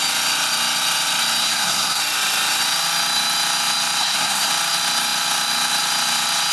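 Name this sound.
belt grinder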